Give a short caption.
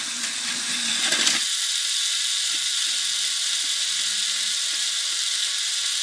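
Battery-powered Plarail toy trains running on plastic track.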